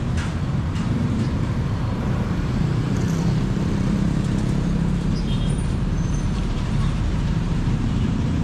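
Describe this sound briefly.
Street traffic of motorcycles, cars and a bus passing close by, making a steady low engine rumble. A few short high squeaks and sharp clicks are scattered through it.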